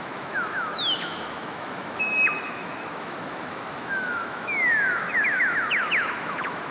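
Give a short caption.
Mountain stream rushing steadily over rocks in small cascades, with frequent short chirps and quick whistled pitch sweeps over it.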